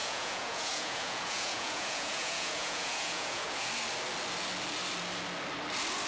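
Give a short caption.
Monster truck's supercharged V8 revving and rising and falling in pitch as the truck jumps a dirt ramp and drives on. It sits under a dense, steady wash of arena noise, loud and harsh through a phone microphone.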